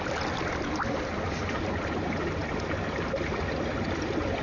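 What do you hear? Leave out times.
A small stream flowing steadily.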